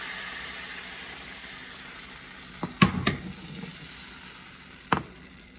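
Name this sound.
frying food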